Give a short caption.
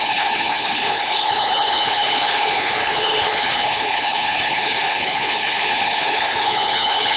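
Handheld hair dryer blowing steadily with a motor whine.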